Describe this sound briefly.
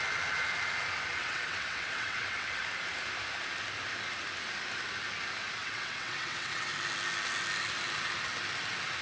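00 gauge model steam locomotives of the Bulleid Pacific class running along the track, their electric motors whirring and their wheels rattling over the rails in a steady run.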